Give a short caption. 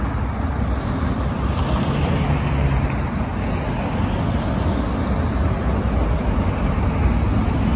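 Road traffic on a suburban street.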